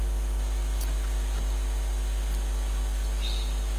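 Steady low electrical mains hum with its evenly spaced overtones, with a few faint ticks on top.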